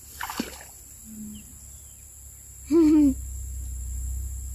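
A single short hooting call, pitched and wavering, about three seconds in, over otherwise quiet outdoor background.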